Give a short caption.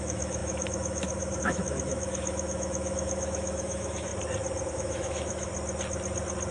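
Night insects chirping in a fast, even pulsing trill over a steady low hum, with a few brief faint knocks.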